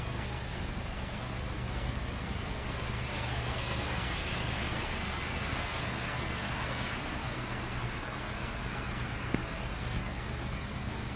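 Steady rain falling, an even hiss that grows louder for a few seconds around the middle.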